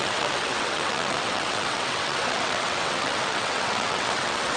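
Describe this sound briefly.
Steady, even background noise with nothing standing out: room tone in a large hall.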